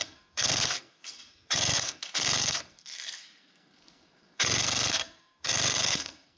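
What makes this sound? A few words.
airsoft gun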